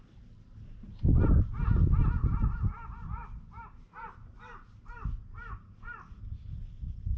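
A bird calling in a series of short, rising-and-falling calls, quick at first, about seven a second, then slowing to about three a second and stopping about five and a half seconds in. A loud low rumble sits on the microphone about a second in.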